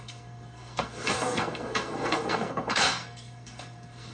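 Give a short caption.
Kitchen counter handling noises: a few sharp knocks and clatters of things being set down and moved.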